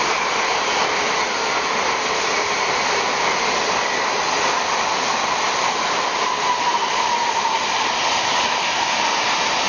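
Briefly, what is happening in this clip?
Tokaido Shinkansen high-speed train passing close by at speed.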